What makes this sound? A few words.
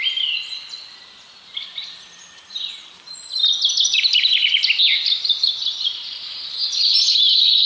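birds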